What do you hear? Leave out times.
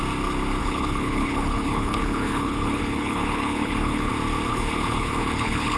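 Suzuki DR-Z400's single-cylinder four-stroke engine running as the bike rides a gravel road, heard from a camera worn by its rider, over a steady rushing noise.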